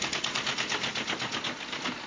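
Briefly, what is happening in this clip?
Pezzolato PTH 1200/1000 drum wood chipper chewing whole logs.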